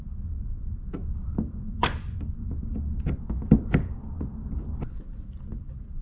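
Hand work on paint protection film on a truck fender: a few scattered sharp clicks and taps and one short swish about two seconds in, over a low steady hum.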